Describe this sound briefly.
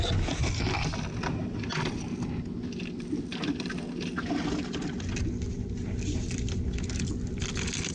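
A boat engine running steadily at low revs.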